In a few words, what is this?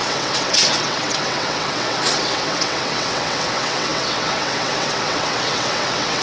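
spoon and glass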